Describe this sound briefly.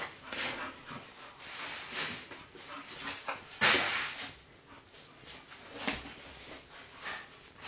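Young English Bull Terrier making a string of short, irregular breathy sounds.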